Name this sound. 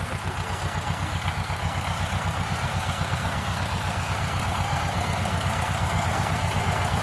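tractor engine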